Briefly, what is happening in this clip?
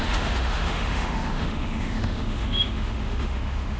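City bus running, heard from inside the passenger cabin as a steady low engine drone.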